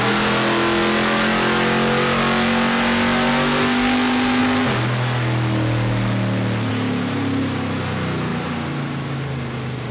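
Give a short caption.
1964 Mercury Comet's 289 cubic-inch V8, fuelled by a Holley EFI throttle body, running on a chassis dyno. It revs up briefly early on, holds steady.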